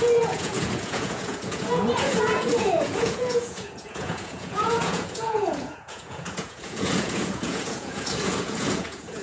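Indistinct talking in short phrases with pauses, too unclear to make out words, with short bursts of hiss between the phrases.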